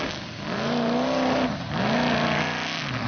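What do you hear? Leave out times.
Mega truck's engine revving hard, its pitch surging up and down again and again as the throttle is worked.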